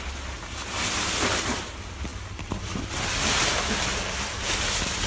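Tent fabric rustling and crinkling as it is handled, in two stretches with a few small clicks.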